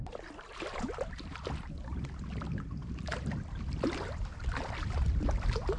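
Water splashing and lapping around a canoe, in irregular strokes, over a low rumble of wind on the microphone.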